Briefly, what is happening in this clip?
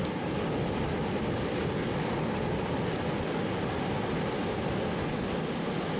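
Surf breaking and washing up a sandy beach in a steady wash of noise, with wind rumbling on the microphone.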